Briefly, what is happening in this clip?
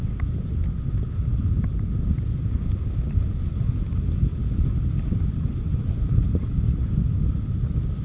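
Wind rumbling steadily on the microphone of a camera moving fast down a groomed ski run, mixed with the slide of riding over packed snow; it swells a little mid-way.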